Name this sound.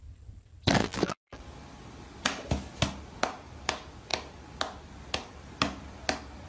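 slaps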